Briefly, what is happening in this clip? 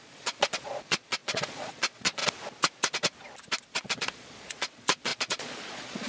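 Light knocks as thin pine strips are handled on a plywood box.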